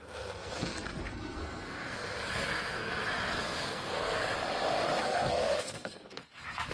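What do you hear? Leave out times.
Skateboard wheels rolling on an asphalt path, broken by several sharp clacks of the board landing on the pavement and on a plywood kicker ramp.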